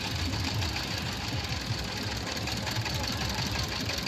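A boat's engine running steadily with a rapid low chugging.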